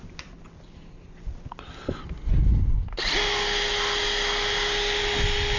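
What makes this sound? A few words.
drill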